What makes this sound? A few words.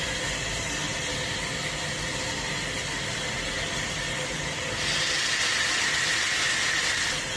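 steam locomotive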